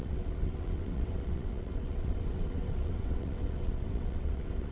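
Steady road and engine noise of a car at highway speed, heard from inside the cabin: a low rumble with a faint steady hum over it.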